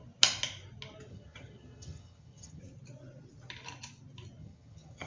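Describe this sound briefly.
Steel hand tools clinking against the oil pump of a Toyota A245E automatic transmission as its 10 mm bolts are worked loose with a T-handle socket wrench.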